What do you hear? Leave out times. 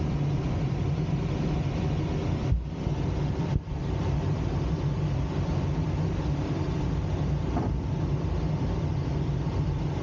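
Steady rush of air over a glider's canopy and cockpit in flight.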